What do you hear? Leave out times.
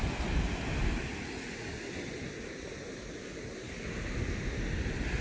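Water rushing through the open spillway gates of the Ballard Locks dam and churning in the basin below, a steady roar, with wind gusting on the microphone.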